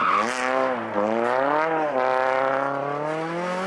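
Renault Clio rally car's engine revving hard as it slides through a corner and accelerates away. The revs dip, then climb, drop sharply at a gear change about two seconds in, and climb again in a longer pull. A brief hiss of sliding tyres comes near the start.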